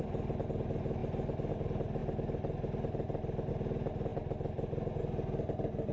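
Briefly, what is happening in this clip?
Yamaha RXZ single-cylinder two-stroke engine in an RX King frame running steadily.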